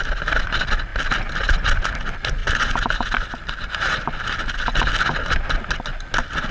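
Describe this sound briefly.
Mountain bike ridden downhill over a rocky dirt trail: a continuous rushing noise with many sharp knocks and rattles as the tyres and frame hit stones.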